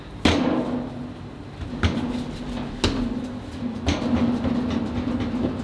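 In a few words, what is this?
rolling pin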